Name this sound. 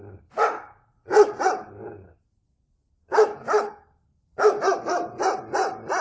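dog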